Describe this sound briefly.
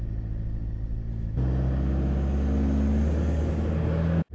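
Toyota Hilux engine running steadily as the pickup drives through soft sand, heard as a low drone inside the cab.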